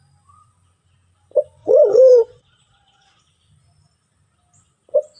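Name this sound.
pigeon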